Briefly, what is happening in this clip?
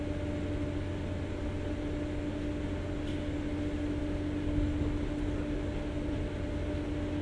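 On-board diesel generator of a former 203 series passenger car running with a steady hum over a low rumble, heard inside the car.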